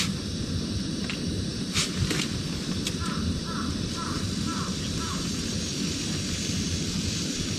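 A crow cawing in two runs of short repeated calls, about two a second, over a steady low rumble, with a few sharp clicks near the start.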